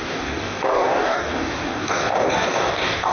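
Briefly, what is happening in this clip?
A seal knocking against the glass wall of its tank: a series of irregular knocks, about six, each ringing briefly and fading.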